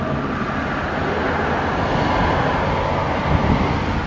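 Z 20900 double-deck electric multiple unit running on the line: a steady rumble of wheels and traction with a faint whine, with a brief louder knock about three and a half seconds in.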